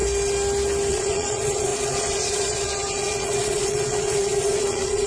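Handheld brush-cutter-style rotary tiller running steadily at high speed, its motor giving a constant high drone while the tines churn through dry soil.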